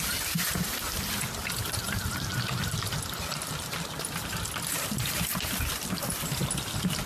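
Footsteps of a walker and two dogs on the boards of a wooden footbridge: irregular thuds and a few sharp clicks, over water trickling below.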